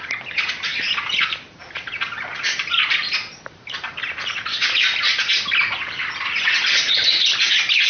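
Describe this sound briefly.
Budgerigars chattering and warbling: a dense stream of quick, high chirps in spells with short pauses between them.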